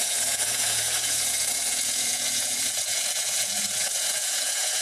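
Tempering of curry leaves, garlic, dried red chillies, cumin and black pepper sizzling steadily in hot oil in a small steel pot.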